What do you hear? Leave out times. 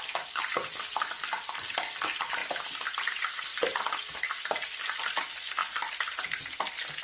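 Flour-coated chicken piece deep-frying in hot ghee in a karahi, just lowered in: a steady, dense crackle of bubbling fat with many small pops.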